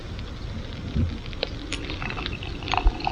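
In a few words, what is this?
pouring drink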